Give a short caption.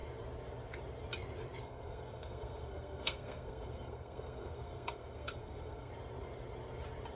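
Wooden spatula and turner knocking and scraping against a metal pot while tossing shredded cabbage: a scattering of sharp clacks.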